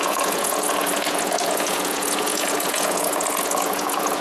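Hot caramel glaze of melted sugar and margarine sizzling with faint, scattered crackles as it is poured from a pan into a greased bundt pan.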